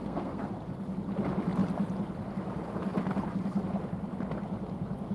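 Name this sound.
cargo ship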